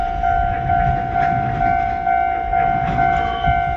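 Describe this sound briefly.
Level crossing warning alarm sounding steadily as a Yoro Railway electric train approaches the station, over a gusty low rumble.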